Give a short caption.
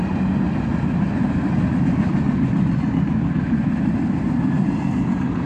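Freight cars of a CSX train rolling past.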